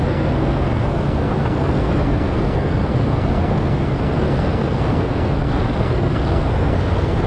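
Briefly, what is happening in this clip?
Moto Guzzi Griso's V-twin engine running at a steady cruise, with wind rushing over the microphone.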